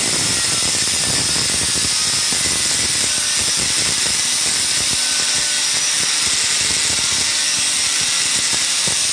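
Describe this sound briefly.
Electric angle grinder with a thin abrasive cut-off disc cutting through a steel bar, a steady loud grinding whine.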